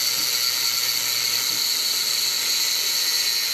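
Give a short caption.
Handheld angle grinder cutting a metal bar.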